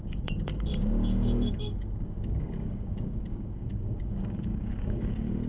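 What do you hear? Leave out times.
Road traffic heard from inside a car waiting at a junction.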